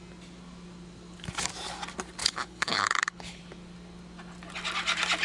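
Wire whisk beating egg yolks in a plastic bowl: rapid, rhythmic clicking strokes that start near the end, after a few scattered knocks and a short scrape of handling. A steady low hum sits underneath.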